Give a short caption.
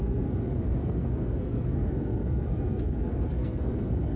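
Steady low rumble of engine and airflow noise inside the cabin of an Airbus A321neo airliner on approach.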